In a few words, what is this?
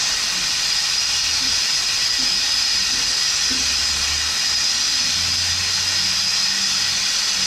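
steam locomotive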